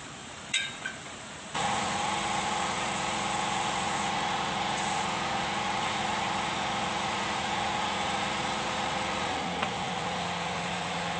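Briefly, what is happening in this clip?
A couple of sharp metal clinks as the steel propeller-shaft tube and its clamp are handled.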